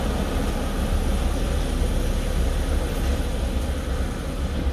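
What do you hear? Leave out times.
Steady low rumble heard from inside a car stopped at a fuel pump.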